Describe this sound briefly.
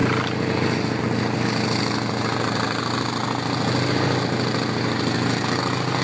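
M4 Sherman tank's engine running steadily under load as the tank drives off, a loud, rough, low drone.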